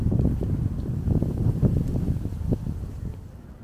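Wind buffeting the microphone: an uneven low rumble that eases off near the end.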